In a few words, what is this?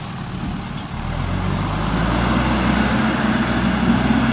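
backhoe loader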